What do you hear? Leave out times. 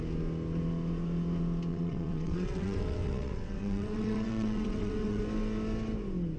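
1998 Chevrolet Tracker's four-cylinder engine pulling the SUV along, heard from inside the cabin.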